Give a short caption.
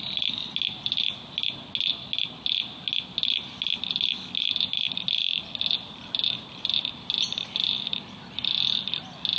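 Frogs calling in the wetland.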